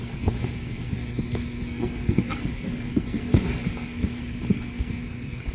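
Hoofbeats of a ridden paint horse on soft arena dirt: an irregular run of dull thumps, with a steady low hum under most of it.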